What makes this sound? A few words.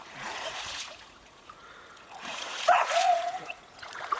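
dog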